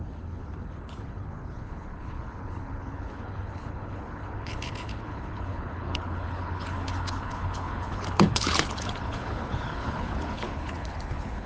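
A steady low motor hum runs throughout, with scattered light clicks and one sharp knock about eight seconds in.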